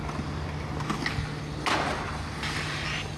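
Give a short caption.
A skateboard trick at a distance.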